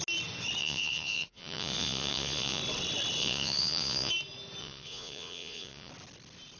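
Flood water gushing and bubbling up through a street drain, a steady rushing with thin high whistling tones above it. It turns quieter about halfway through, with a low hum coming and going.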